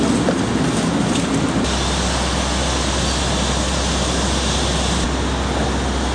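Steady rushing outdoor background noise with a low hum, its character changing abruptly about one and a half seconds in.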